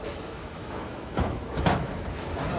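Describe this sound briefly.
Bowling alley noise.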